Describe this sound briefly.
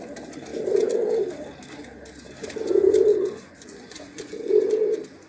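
Domestic pigeons cooing.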